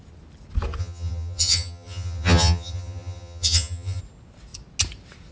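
Titanium-handled Factor folding knife worked open and shut by hand: about six sharp clicks as the blade snaps into place, several followed by a brief high metallic ring.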